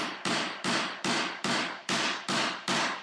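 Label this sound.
hammer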